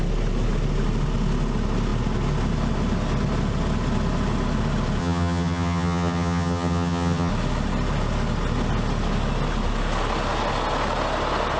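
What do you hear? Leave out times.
Caterpillar C7 diesel engine of a Ford F750 truck idling steadily, heard first from inside the cab.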